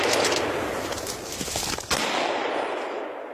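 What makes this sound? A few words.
rifle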